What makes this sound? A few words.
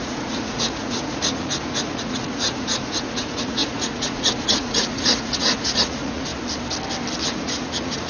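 fountain pen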